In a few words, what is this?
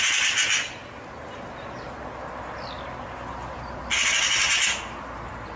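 bird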